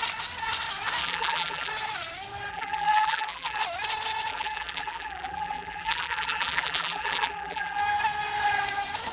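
RC speedboat motor running at high speed with a steady high-pitched whine that dips in pitch a couple of times and picks back up, over a hiss of the hull skimming the water.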